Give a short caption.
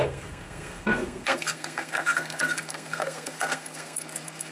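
Angle grinder spinning a brass wire wheel against a log of African blackwood, brushing off loose bark and dirt.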